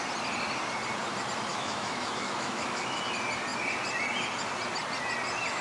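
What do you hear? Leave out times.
Steady outdoor background noise with faint bird calls and chirps scattered through it, some high and thin.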